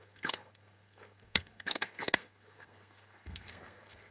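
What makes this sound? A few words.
desoldering pump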